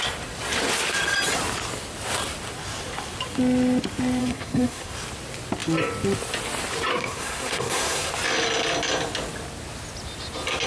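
Steel lift cable being fed by hand onto a sawmill's winch drum: irregular bursts of wire scraping over metal, with metallic clicks and rattles from the winch.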